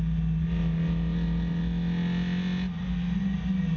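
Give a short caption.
Nissan SR20VE four-cylinder engine in a Datsun 1200 rally car, heard from on board, driven hard between about 4,000 and 6,700 rpm. Its pitch climbs again and again under acceleration and drops sharply at gear changes and lifts for corners.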